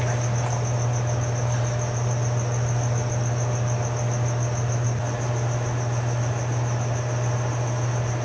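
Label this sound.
paper rubbing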